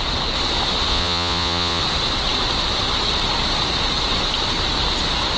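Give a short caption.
Steady rush of a shallow river flowing over stones, heard through a trail camera's small microphone with a constant high hiss.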